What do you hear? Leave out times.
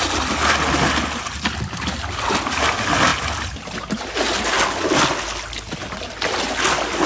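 Water being bailed by hand with a plastic bucket from a muddy ditch.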